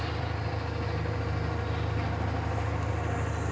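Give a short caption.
Diesel engine of a Cat wheeled material handler running steadily.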